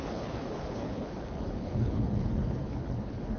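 Low, rolling thunder rumbling steadily, swelling louder about halfway through.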